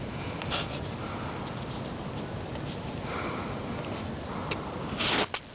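A person sniffing close to the microphone, with a few sharp clicks from the handheld camera being moved; the loudest sniff comes near the end.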